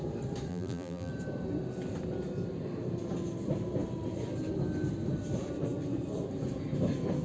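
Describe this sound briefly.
Inside a moving ES2G Lastochka electric train: a steady running rumble, with the traction motors' whine slowly falling in pitch as the train slows, and the wheels clicking over rail joints and points now and then.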